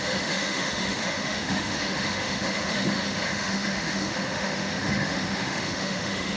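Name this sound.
engine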